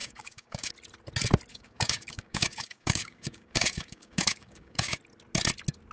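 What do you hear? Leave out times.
Metal skimmer scraping and knocking against a stainless steel pot and colander while cheese curds are scooped out of the whey and tipped into a cloth-lined strainer, in a string of short, irregular clicks and scrapes.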